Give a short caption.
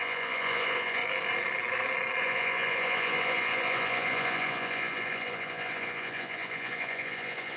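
Model railway diesel shunter's small electric motor whirring and its wheels running on the track as it hauls a train of tank wagons, with a few sharp clicks.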